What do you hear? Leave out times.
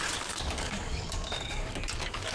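Aluminium foil crinkling and rustling as it is peeled off a baking tray, in two loud stretches.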